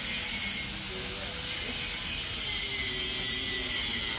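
A power tool running steadily, a constant hiss with a thin high whine over it.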